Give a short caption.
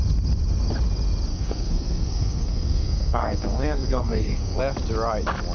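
Steady high chirring of crickets in grassland, over a low wind rumble on the microphone.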